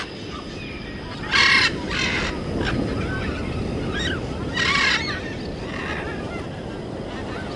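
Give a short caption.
Birds calling outdoors: many short chirps.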